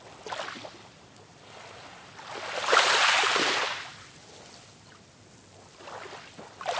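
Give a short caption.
Gentle ocean waves breaking and washing up a sandy beach.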